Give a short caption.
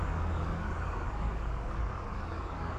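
A motor vehicle's engine running close by, a steady low rumble with traffic noise.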